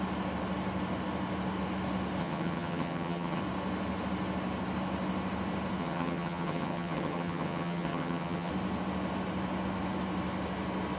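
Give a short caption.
Detroit Diesel engine running steadily, powering a large circular sawmill blade that spins without cutting.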